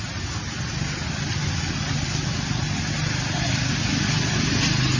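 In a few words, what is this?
vehicle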